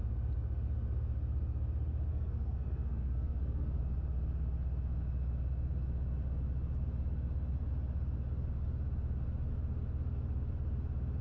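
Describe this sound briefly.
Shacman X3000 heavy truck, fully loaded, heard from inside the cab at a steady cruise: a low, even engine drone that holds one pitch throughout, with road noise over it.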